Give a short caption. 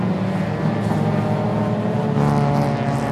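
Several race car engines running hard at once as a pack of cars laps the circuit, their pitch rising and falling with the revs.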